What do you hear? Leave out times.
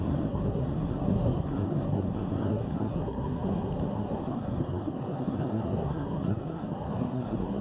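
Steady road noise from inside a car at highway speed: tyres on the pavement, the engine and wind blending into a constant sound with no distinct events.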